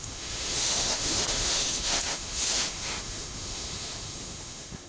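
Rustling and hissing close to the microphone in a few soft swells, with a couple of faint clicks, from the angler's hands and clothing moving as he handles the ice-fishing rod over the hole.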